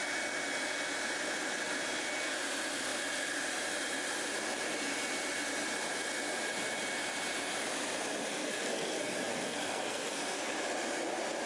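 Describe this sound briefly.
Pet grooming blower running steadily, its air stream blowing into a long-haired English Angora rabbit's coat: a loud, even rushing with a faint high whine on top.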